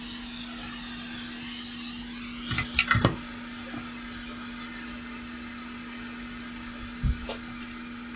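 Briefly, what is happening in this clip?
Hot-air rework station blowing with a steady hum while a smart card connector is desoldered from a circuit board.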